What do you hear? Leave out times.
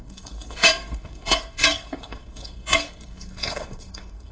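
Close-up eating by hand: soft chewing and small mouth clicks.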